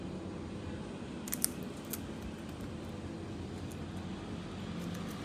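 A pet bird's beak clicking sharply as it snaps up dried insects from an open palm: three quick clicks about a second and a half to one and a half seconds in. A steady low hum runs underneath.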